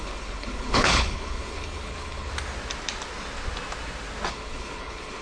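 A short, noisy thump about half a second in, then a few faint clicks of computer keys being typed, over a steady low hum.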